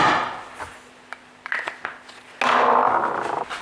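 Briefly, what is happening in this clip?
A steel machete blank scratching lightly against a wooden workbench.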